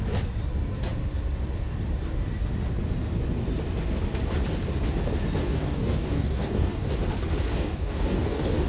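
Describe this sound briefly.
Staten Island Railway R44 subway train rolling past on the rails.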